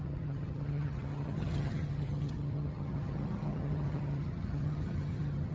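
City street traffic: a steady low rumble of passing cars and engines, with a brief hiss about one and a half seconds in.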